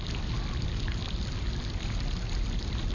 Fu Bell, National Taiwan University - fountain
At the university, fountain
4 March 2016, 15:11